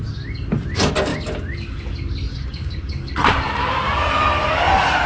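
A few knocks of footsteps on metal RV entry steps. About three and a half seconds in there is a click, and the Dometic electric awning motor starts running with a steady whine as it extends the awning, cycling it out and in to synchronize the newly replaced awning.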